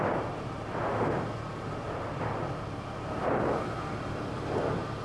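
Fimmvörðuháls fissure eruption's lava fountains: a steady roar broken by four short bursts at irregular spacing, the loudest about three and a half seconds in.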